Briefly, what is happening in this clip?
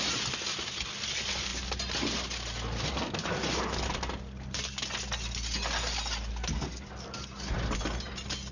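Shattered window glass clinking, crunching and breaking as aluminum-framed windows are pulled from a pile of broken panes. A steady low hum runs underneath.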